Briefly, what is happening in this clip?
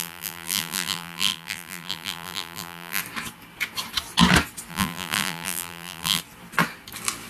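Irregular small clicks and ticks of thin metal wires and a small ceramic part being handled and bent by gloved fingers.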